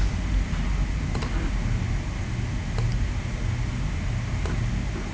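A few sharp computer mouse clicks, a quick pair about one and a half seconds in and single clicks about 3 and 4.5 seconds in, over a steady low hum.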